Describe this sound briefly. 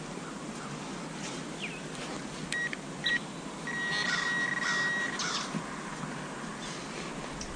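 Digging knife cutting and scraping into grassy soil as a deep target is dug.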